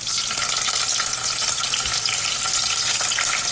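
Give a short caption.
Paneer cubes sizzling and crackling in hot ghee in a kadhai.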